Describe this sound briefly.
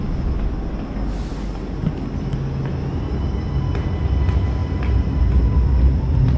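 Milan Metro train rumbling through an underground station.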